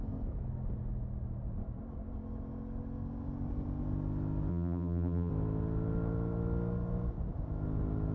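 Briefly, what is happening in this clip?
Aprilia Tuono 660's parallel-twin engine under way, its pitch climbing as it accelerates and dropping back at gear changes several times, over a steady rush of wind and road noise.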